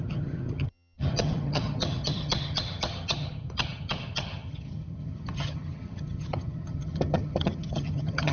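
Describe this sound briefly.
A claw hammer tapping repeatedly on a heavy-duty truck starter's steel mounting plate, working the spacer plate loose so it can go onto the new starter.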